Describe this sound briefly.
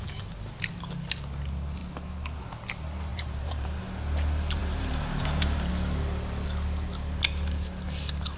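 A man chewing and smacking his lips while eating rice by hand, with short wet mouth clicks scattered through, over a steady low hum.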